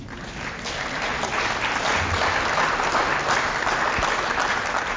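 Audience applauding after a poetry reading, swelling over the first couple of seconds, then holding steady and easing slightly near the end.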